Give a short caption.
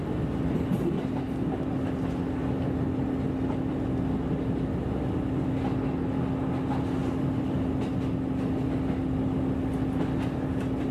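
KiHa 127 series diesel railcar running at a steady pace, heard from inside the passenger cabin: a steady droning hum over the rolling noise of the wheels on the rails.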